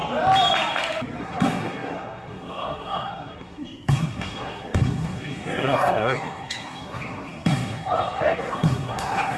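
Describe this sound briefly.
Indoor volleyball play in a large gym hall: the ball being hit and bouncing with sharp, reverberant smacks at irregular moments, among the shouts and calls of players.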